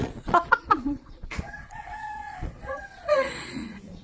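A rooster crowing once: a long held call that falls in pitch near the end. It follows a few sharp clicks in the first second.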